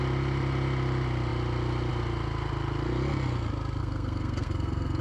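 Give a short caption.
Quad's single-cylinder four-stroke engine running under load, revving up and falling back again and again as it is ridden over rough ground. Light clattering from the machine comes through over the bumps.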